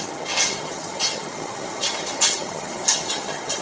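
Oiled sweet potato strips tossed in a stainless steel mixing bowl, tumbling and rattling against the metal in repeated strokes, roughly two a second.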